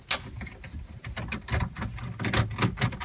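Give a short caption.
Hand socket driver backing screws out of the radio and control panel in a GMC Yukon's dash: many small metal clicks and scrapes, with a few sharper knocks.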